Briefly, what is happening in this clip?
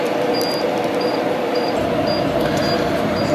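A steady background hum, with a few brief, faint handling noises of wires and cables being worked inside an opened transceiver chassis.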